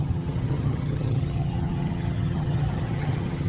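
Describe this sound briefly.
Street traffic heard from a motorcycle waiting in a queue: motorcycle and car engines idling in a steady low rumble.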